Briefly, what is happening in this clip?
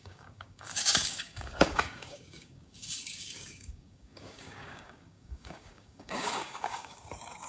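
Small plastic containers handled and opened: irregular clicks, taps and rustling of plastic lids and cases, with a few sharper clicks.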